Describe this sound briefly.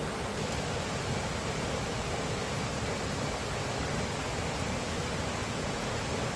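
Shallow rocky stream rushing over boulders and down a small cascade: a steady, even rush of running water.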